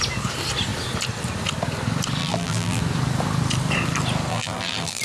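A person chewing food close to the microphone, with irregular sharp, crisp crunches.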